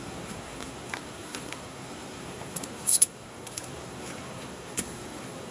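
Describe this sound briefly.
A few scattered small metallic clicks and ticks as a tool and spring-wire pin retainer are worked against the steel receiver and trigger-group parts of a Saiga 12.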